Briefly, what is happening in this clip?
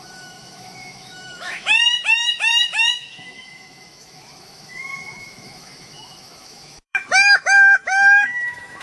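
Birds-of-paradise (Paradisaea) giving loud, harsh, repeated calls.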